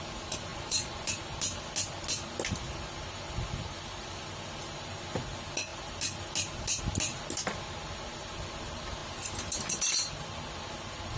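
Sharp metal-on-metal taps as a new bearing is driven onto the shaft of a freezer condenser fan motor's rotor, with an adjustable wrench set over the bearing. There are two runs of about seven or eight taps, then a quick cluster about nine and a half seconds in.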